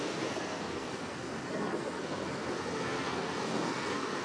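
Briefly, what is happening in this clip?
Steady rush of wind and choppy waves.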